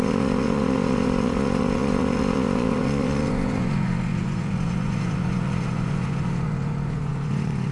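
Cruiser motorcycle engine running under way. Its pitch drops about three and a half seconds in, then holds steady at the lower engine speed.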